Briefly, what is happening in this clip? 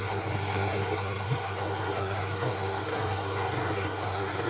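Steady low mechanical hum.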